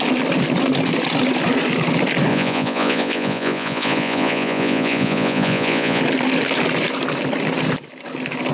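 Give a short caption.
Intense ACV mountain bike riding fast over dry dirt singletrack: tyres crunching on loose dirt and a steady rapid clatter from the chain and frame over the bumps.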